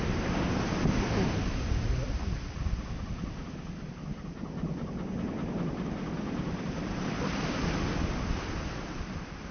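Ocean surf breaking and washing up the beach, with wind buffeting the microphone. The wash of a wave swells up about seven and a half seconds in.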